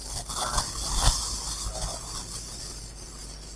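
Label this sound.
scraping noise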